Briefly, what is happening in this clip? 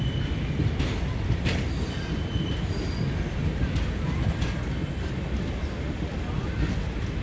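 Passenger coaches of an express mail train rolling past on the track: a steady low rumble of wheels on rails with irregular clicks over the rail joints and a few brief high-pitched squeaks from the wheels.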